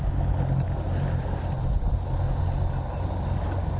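Fishing kayak under way across calm water: a steady low hum with a thin, constant high whine over an even hiss of wind and water.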